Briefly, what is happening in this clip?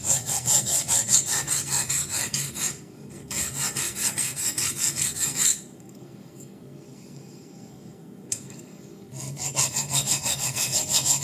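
Kizer Fighter folding knife's 154CM steel edge scraping across a DMT Extra Coarse diamond sharpening plate.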